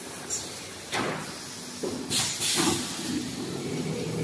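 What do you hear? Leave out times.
Toilet paper glue lamination line running.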